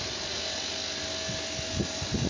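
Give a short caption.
Dental lab bench lathe running with a mounted stone, grinding excess acrylic off a denture base plate: a steady motor whine with uneven, rough grinding as the acrylic is pressed against the spinning stone.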